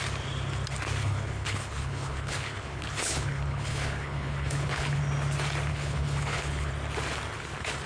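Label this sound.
footsteps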